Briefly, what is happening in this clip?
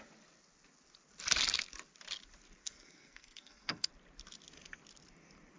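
Handling sounds of a snook being unhooked by hand: scattered small clicks and rattles of the hard plastic lure and its hooks.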